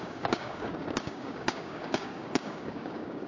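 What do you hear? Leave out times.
Aerial fireworks shells bursting in rapid succession.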